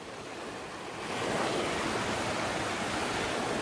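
Steady rush of water from a small waterfall, even and unbroken, getting louder about a second in.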